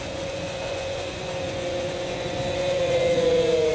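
Twin electric motors and pusher propellers of a foam RC Su-37 model jet whining in flight: a faint steady tone that grows louder as the plane approaches and drops slightly in pitch near the end. The motors are held at high RPM to keep speed, since the broken canard linkage has stalled the wing and left it with no control when slow.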